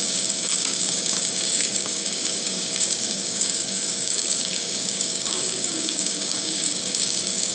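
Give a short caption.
Food sizzling steadily in hot oil, with frequent small crackles and pops.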